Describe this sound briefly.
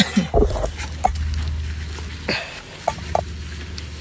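Steel washers and nuts clinking against the bolts and base plate as they are put on and threaded by hand onto a basketball hoop's anchor bolts: a few sharp metallic clicks.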